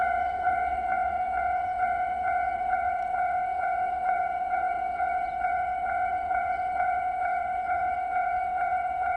In the railway level crossing, Train traveling through, The weather is very hot
Zoom H6 MS+Rode NT4